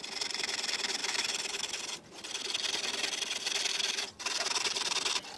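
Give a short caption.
Coarse-toothed bow saw cutting a small strip of thin wood.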